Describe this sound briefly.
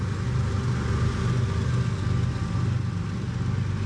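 A string of Norfolk Southern diesel-electric freight locomotives passing close by, their engines running with a steady low drone over the rumble of steel wheels on the rails.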